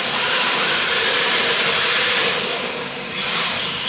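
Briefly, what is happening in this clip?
Electric RC drift car on an MST chassis sliding around on a tiled floor: its drift tyres scrub across the tiles in a continuous hiss that swells and eases as it slides through the turns, over a faint steady electric motor whine.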